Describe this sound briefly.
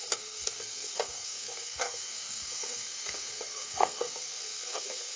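Yakisoba noodles with bean sprouts and pork mince sizzling in a frying pan over high heat, freshly coated with sauce, while being tossed with chopsticks. Irregular clicks and taps of the chopsticks against the pan run through the steady sizzle.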